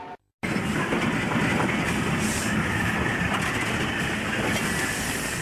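Steam locomotive chuffing with the running noise of the train. The sound cuts out briefly just after the start, then comes back louder and stays steady, with short bursts of hiss.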